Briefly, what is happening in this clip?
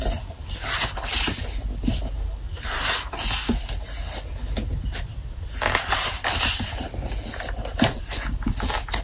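Pages of a photobook being turned and smoothed flat by hand: quiet, repeated paper swishes and rustles, with a few soft taps.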